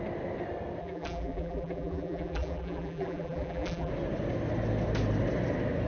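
Honda TMX Supremo 150 motorcycle's single-cylinder engine running at low road speed, with steady wind and road noise. A sharp click sounds at regular intervals, about once every second and a quarter.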